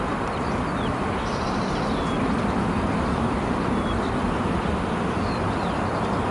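Steady rumble and hiss of an Airbus A321's jet engines as the airliner taxis, with a few faint bird chirps over it.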